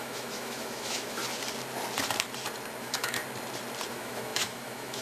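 A few small metal clicks and taps as a pin is worked out of a small spring-loaded rifle part with a punch, over a steady low hum.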